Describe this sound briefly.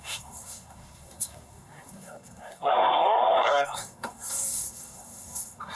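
Police portable radio.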